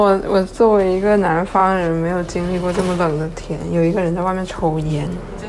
Namsan-dong, Geumjeong-gu, Busan, 韩国 - winter night, chatting in the room
recorded from the 4th floor
some street sounds from outside
chatting
대한민국